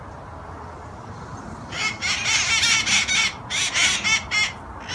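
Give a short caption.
Parrots squawking in a tree.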